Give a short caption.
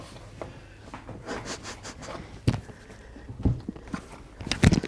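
Scattered knocks and thumps of a wooden model-railway baseboard being handled and worked into place.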